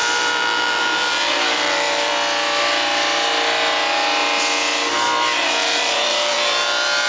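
Techno Isel CNC router running: a loud, steady whine of several tones over a hiss.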